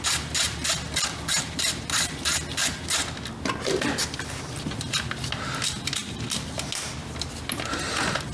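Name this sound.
ratchet wrench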